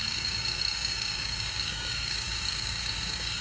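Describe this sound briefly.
CAT 235 excavator at work: a steady high whine from its hydraulic drive over a low rumble. The whine dips and rises in pitch several times as the load changes with the digging movements.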